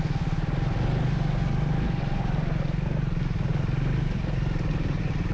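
Triumph 400 motorcycle's single-cylinder engine running steadily at low road speed in third gear, pulling over a rough rocky track.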